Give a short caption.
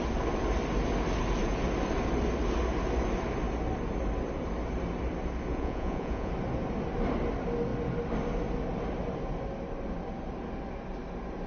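Madrid Metro Serie 5500 train running, heard from on board.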